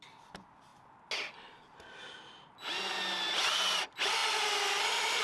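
DeWalt cordless drill driver driving a screw through a plastic decking pedestal's tab into the timber frame, in two runs of about a second each with a short pause between. A few light knocks come before the driving starts.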